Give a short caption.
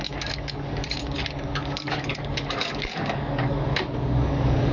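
Steel safety chains clinking and rattling as they are handled and hooked to a truck's frame.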